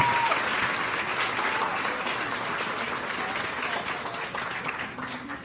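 Audience applauding, the clapping dying away gradually toward the end.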